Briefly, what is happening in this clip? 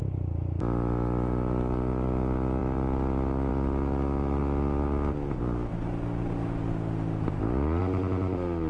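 Yamaha MT-15 V2's single-cylinder engine, breathing through an aftermarket full-system exhaust, pulling hard up through the gears.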